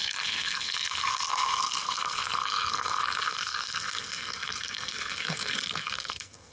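Hot water poured in a steady stream into a glass measuring jug, splashing over a foil pouch standing in it; the pour stops abruptly about six seconds in.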